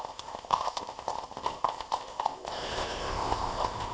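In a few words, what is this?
horse hooves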